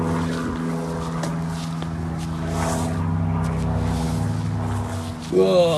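A small 125cc mini Jeep engine idling steadily. A voice is heard briefly near the end.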